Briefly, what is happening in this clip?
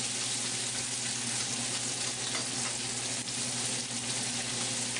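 Chopped onion and garlic frying with browned ground beef in a stainless steel skillet, browning in the fat left from the meat: a steady sizzle. A utensil stirs in the pan.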